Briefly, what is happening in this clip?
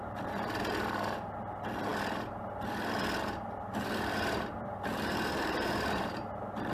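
Wood lathe starting up and running with a steady hum while sandpaper is held against a spinning maple plate blank.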